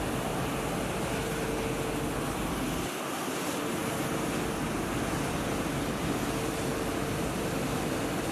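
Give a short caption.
Mercedes Arocs 1833 truck-mounted street sweeper working, its engine and sweeping gear running with a steady whine throughout.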